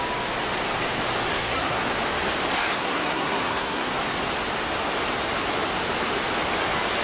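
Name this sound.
river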